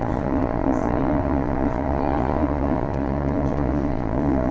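Regional passenger train running along the line, heard from inside the carriage: a loud, steady rumble of wheels on rails.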